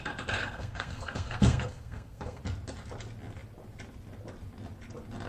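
Close-up sounds of someone drinking pink lemonade through a straw: small sucking clicks and swallows, busiest in the first two seconds with one louder gulp, then fainter.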